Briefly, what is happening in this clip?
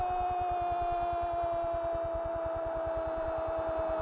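A football commentator's long drawn-out goal cry, "gooool", over a cheering stadium crowd.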